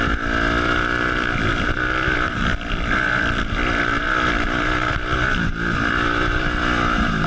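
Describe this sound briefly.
Yamaha four-stroke dirt bike engine running and revving up and down on a rough trail, heard from the handlebars, with frequent knocks and rattles from the bumps.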